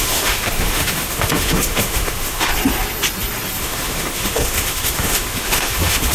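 Exhaust heat wrap being wound by hand around an exhaust pipe: irregular soft rustles and scrapes of the wrap and gloved hands on the pipe, a few sharper ones scattered through.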